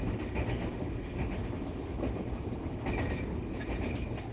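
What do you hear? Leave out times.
Inside the cab of a ZCU-20 diesel-electric locomotive running along the track: a steady engine and running noise with the wheels clicking now and then over rail joints.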